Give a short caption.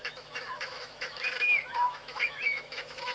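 Birds calling around a waterhole.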